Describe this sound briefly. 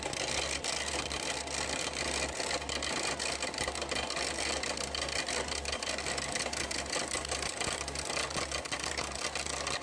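Homemade wood lathe running while a hand-held steel turning tool cuts into a spinning teak-root blank: a continuous rough scraping with fine rapid chatter over the low hum of the lathe's motor.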